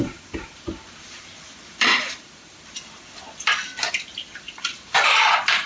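A spoon clanking and scraping in a large metal cooking pot as rice is stirred: a few soft knocks at first, a sharp clank about two seconds in, and a longer scrape near the end.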